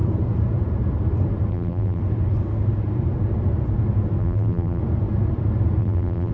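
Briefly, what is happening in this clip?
Steady low rumble of tyre and road noise from a car cruising at motorway speed, heard inside the car's cabin.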